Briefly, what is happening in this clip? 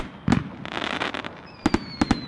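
Fireworks display.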